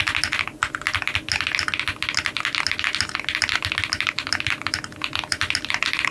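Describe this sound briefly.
Typing sound test on a Zoo65 aluminium mechanical keyboard with lubed and filmed KTT Halu Halo linear switches, an FR4 plate, lubed Wuque stabilizers, PBT Notion keycaps and case, PCB and PE foam all installed.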